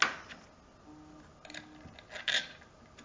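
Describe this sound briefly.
Small metal pins being handled and pushed by hand into a valve robot's mounting bracket: scattered clicks and knocks.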